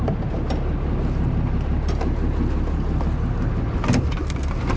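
Boat engine running with a steady low drone under a noisy wash of water, with a few short knocks on board, the loudest about four seconds in.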